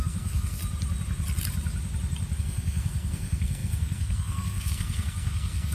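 A steady low rumble throughout, with a faint drone that slowly rises and falls in pitch twice. Over it are faint clicks and rustles of cut reed stalks being handled and bundled.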